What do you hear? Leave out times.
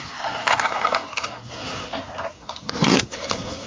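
Handling noise on the recording device's microphone: a string of sharp clicks and knocks with several rubbing, scraping passages.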